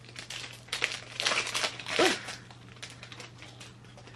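Packaging crinkling and rustling as a two-magnet pack is handled and opened, in a run of short rustles between about one and two and a half seconds in.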